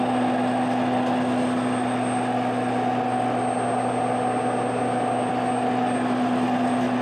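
Steady fan-like whir with a low, even electrical hum from an idling print-and-apply label applicator with a tamp-down pad, running unchanged throughout.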